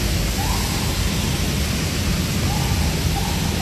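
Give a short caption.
Steady rain falling on paving, an even hiss with a low rumble underneath.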